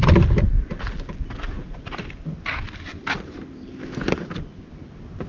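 Footsteps on sandy dirt ground: a series of separate, unevenly spaced steps, roughly one or two a second.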